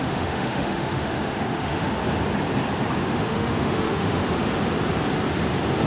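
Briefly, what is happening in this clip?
Ocean surf breaking and washing up a sandy beach: a steady rush of noise that swells and ebbs in long waves.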